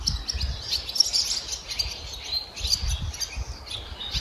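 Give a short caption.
Barn swallows twittering: many short, high chirps scattered throughout, from a group of parents and newly fledged young flying around the stables. Occasional low rumbles sound under them.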